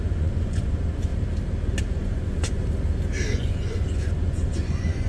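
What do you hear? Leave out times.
Car engine idling: a steady low rumble, with a few faint clicks.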